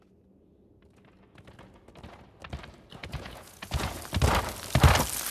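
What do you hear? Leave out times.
Wildebeest hooves galloping past on dry, dusty ground.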